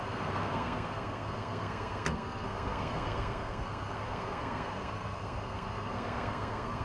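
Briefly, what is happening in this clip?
Tow truck engine idling steadily.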